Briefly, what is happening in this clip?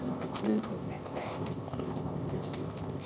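Small irregular clicks and crunches of snacks being chewed and wrappers handled, over a steady low hum.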